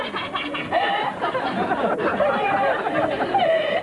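Audience laughing, with several voices chuckling and laughing over one another.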